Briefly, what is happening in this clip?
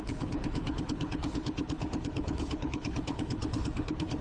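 Outrigger boat's engine idling steadily, a fast, even chugging throughout.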